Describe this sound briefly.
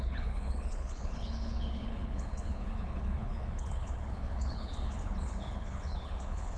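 Outdoor ambience of many small birds chirping and whistling in short calls throughout, over a steady low rumble.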